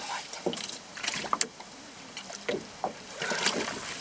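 Splashing and scattered sharp knocks as a hooked zander is scooped out of the water in a landing net beside a small rowboat.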